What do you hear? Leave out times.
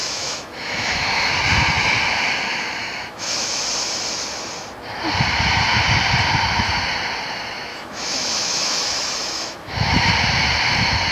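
A woman breathing slowly and audibly while holding a yoga back bend (bridge pose).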